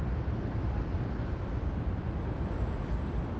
Rua Taguá - Night
Night in São Paulo in one business day. #brasil #SAOPAULO #CENTRO #Hospitais #BRAZIL